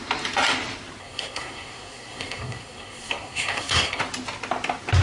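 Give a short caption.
Knocks, clicks and thumps from a Pioneer A-445 amplifier's metal chassis and plastic front being handled and shifted on a workbench.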